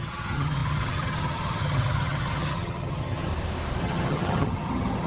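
Road traffic: a low engine rumble of passing vehicles, changing abruptly about four and a half seconds in to a steadier hum.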